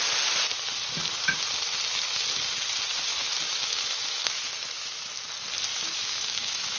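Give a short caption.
Onions and green chilies sizzling as they fry in oil in a wok.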